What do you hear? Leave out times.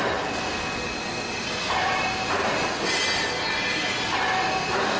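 Jeffer JF-200 carbide tool grinder's wheel running.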